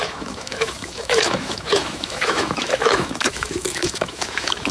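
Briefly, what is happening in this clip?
Ponies crunching carrots close to the microphone: a long run of sharp, irregular crunches.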